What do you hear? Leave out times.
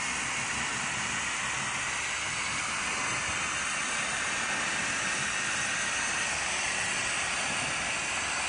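Steady hiss of a hose spray nozzle misting water over trays of succulent seedlings.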